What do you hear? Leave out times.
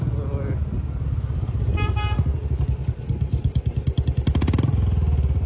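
Royal Enfield Bullet 350's single-cylinder engine running loud through an aftermarket Mini Punjab silencer while the bike is ridden.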